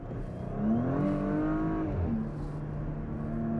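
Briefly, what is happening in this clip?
A 2018 Porsche Cayenne S.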